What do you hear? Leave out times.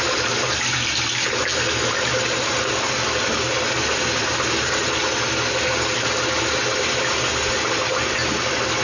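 Bathroom sink tap running steadily.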